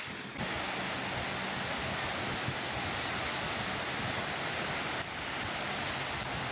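Small sea waves breaking and washing up on a sandy beach: a steady, loud rushing of surf.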